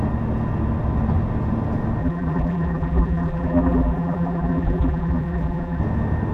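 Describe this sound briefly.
Shigaraki Kohgen Railway SKR310-series diesel railcar SKR311 running at steady speed, heard from inside the car. A low engine drone and the noise of wheels on rail hold level throughout, with a thin steady high whine.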